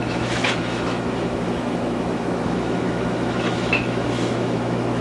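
Steady low hum over background noise, with a couple of faint clicks about a second in and near the end.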